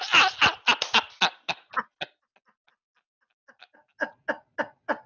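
Two people laughing hard in quick rhythmic bursts that trail off about one and a half seconds in, then after a short pause a second round of laughter at about four bursts a second.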